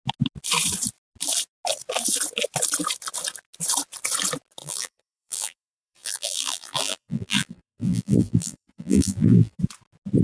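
Apple wood smoking chips rustling and crunching in short bursts as they are poured from their bag into a plastic bin and stirred by hand. A few dull knocks follow near the end.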